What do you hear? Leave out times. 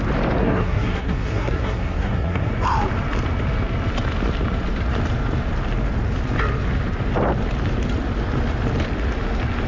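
Wind buffeting the microphone of a handlebar camera on a bicycle riding a dirt forest trail at speed, a steady heavy rumble. Short knocks and clicks from the bike rattling over bumps in the trail are scattered through it.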